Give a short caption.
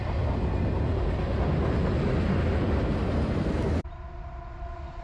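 Loaded freight train of boxcars rolling past close by, a loud steady rumble of wheels on rail.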